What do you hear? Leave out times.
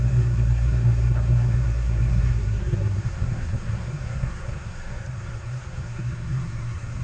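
Malibu ski boat's inboard engine running at towing speed with water rushing past.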